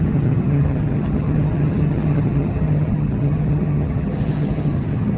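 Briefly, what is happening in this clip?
City transit bus engine running with a steady low drone as the bus approaches.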